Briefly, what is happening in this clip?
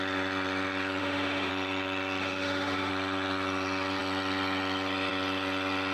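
Small air-cooled outboard motor running at a steady, unchanging speed, driving the boat along.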